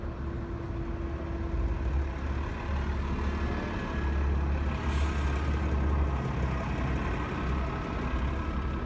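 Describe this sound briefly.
City transit bus idling at a stop with a steady low engine rumble.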